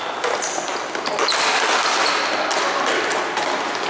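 Ball hockey play: sharp clacks of sticks striking the ball and the rink floor, scattered irregularly, with a few short high squeaks over a steady background noise of the hall.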